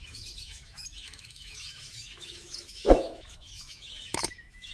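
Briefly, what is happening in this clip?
African lovebird giving rapid, high-pitched chirps that run on through the whole stretch.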